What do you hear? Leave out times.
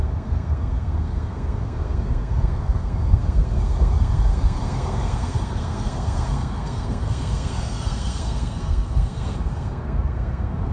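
A car driving along a city street: a steady low rumble of tyres and engine.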